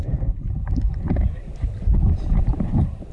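River water sloshing and splashing right at the camera as it is held at the waterline, with irregular low surges and a few sharp slaps, loudest about one and a half to two and a half seconds in.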